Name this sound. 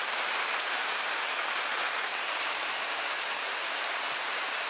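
rain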